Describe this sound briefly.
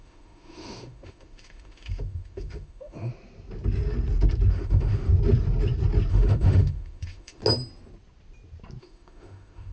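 Copper pipe and fittings being handled and fitted together: scattered knocks and clinks, with two longer stretches of rubbing and scraping.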